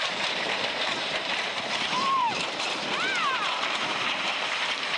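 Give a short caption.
Steady crackling hiss of wind across open ice.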